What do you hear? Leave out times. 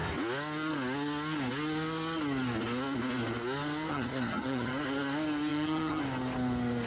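Suzuki RM250 single-cylinder two-stroke dirt bike engine with an FMF pipe, ridden hard: it revs up in pitch again and again, dropping between pulls as it shifts and chops the throttle.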